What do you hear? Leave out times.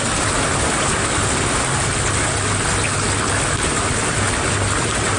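Steady rushing background noise outdoors.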